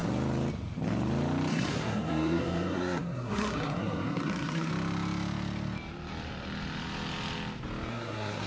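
Off-road race car engines revving hard through a corner. The pitch climbs and drops with the throttle and breaks off briefly twice in the first few seconds, like gear changes or lifts. About halfway through, a second engine takes over; its pitch dips and climbs again near the end.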